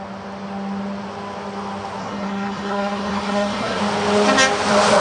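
Concrete mixer truck's diesel engine running at a steady note as it approaches, growing louder, then passing close near the end with a rush of tyre and road noise.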